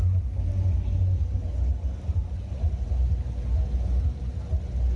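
A loud, steady low rumble that wavers in level, with faint thin tones higher up.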